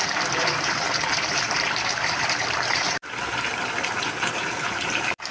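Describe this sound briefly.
Chicken stew in a thick creamy sauce simmering in an open pan, a steady bubbling crackle. The sound breaks off abruptly a few times.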